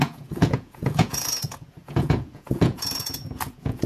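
Recoil starter of a Talon chainsaw pulled several times in quick succession, the cord rasping out and the starter pawls clicking as the engine is turned over against its compression without firing.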